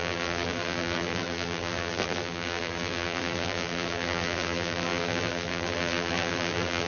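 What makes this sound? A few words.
propane torch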